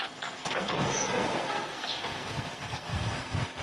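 Power tailgate window of a 1967 Ford Country Squire wagon going down: the window motor running, with scrapes and knocks as the glass moves in its tracks. The glass sticks and has to be helped down by hand, a binding that probably can be fixed by working on the tracks.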